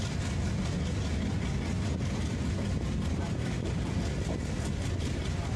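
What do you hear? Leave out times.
Passenger train running, heard from an open carriage window: a steady rumble of the carriage wheels on the rails.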